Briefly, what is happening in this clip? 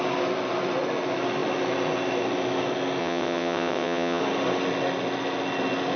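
Radio-controlled scale Caterpillar crawler bulldozer model running as it pushes sand: a steady mechanical hum with a few held tones.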